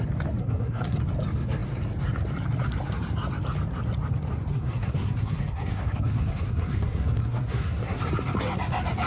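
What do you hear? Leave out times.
Dogs panting hard as they run and play together, over a steady low rumble.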